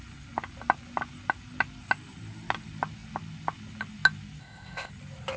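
Wooden spoon tapping and scraping chopped onion out of a small ceramic bowl: about a dozen light clicks, about three a second, each with a brief ring of the bowl, the last one the loudest.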